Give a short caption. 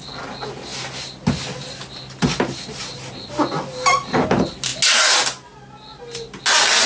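Packing tape being pulled off the roll across cardboard boxes.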